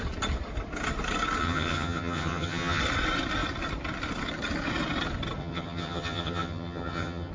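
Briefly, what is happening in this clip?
A pickup truck's engine running at low speed as it tows a stripped Prevost bus shell, with the shell and its tow rig rattling and clanking as they roll.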